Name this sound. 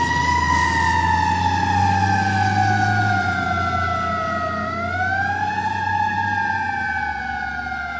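siren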